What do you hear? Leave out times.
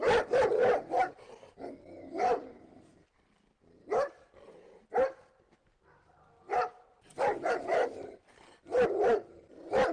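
Pomeranian barking in quick runs of sharp yaps, two to four barks at a time with short pauses between, while begging for a treat held above it.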